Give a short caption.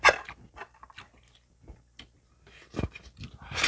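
A person chewing and crunching cooked chicken close to the microphone.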